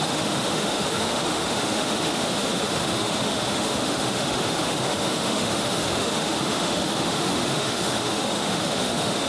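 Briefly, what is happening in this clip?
A preformed-pouch filling and sealing machine (HPM Global Quadplex) running on a production floor: a loud, steady mechanical din with a constant high tone and no separate strokes.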